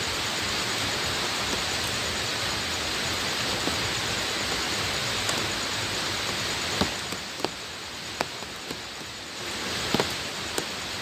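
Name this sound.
rain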